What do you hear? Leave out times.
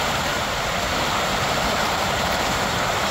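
Steady, even rush of a swollen, fast-flowing creek running high after rain.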